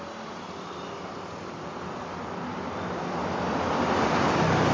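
A road vehicle approaching, its engine and tyre noise growing steadily louder.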